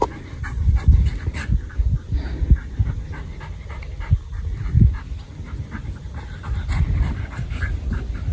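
Two dogs play-wrestling, panting, with irregular low thuds and scuffles from their bodies and paws and a sharp click about a third of half a second in.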